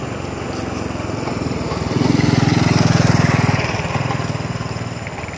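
A motor vehicle passing by: its engine grows louder, is loudest about two and a half seconds in, then fades away.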